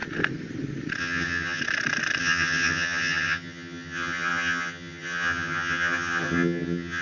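Wooden stylus scratching the black coating off a scratch-art sticker sheet: a faint, fine, steady rasping in stretches, broken by two short pauses about three and a half and four and a half seconds in.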